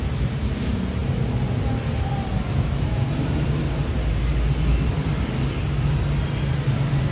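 Steady low rumble of street background noise, like traffic or engines running.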